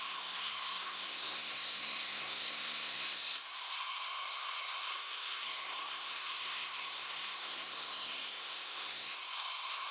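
Angle grinder with a cutting disc slicing through steel pipe: a steady motor whine over a harsh grinding hiss. The cut eases off briefly about three and a half seconds in and again near the end, the whine climbing in pitch each time as the load comes off.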